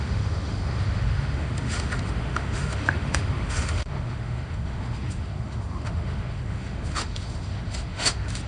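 Scattered light clicks and taps, as of small objects being handled and set down, over a low steady rumble.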